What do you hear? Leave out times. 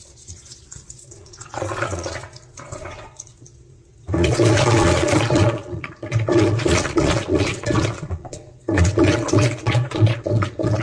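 Water draining through the plastic sink drain pipes and trap.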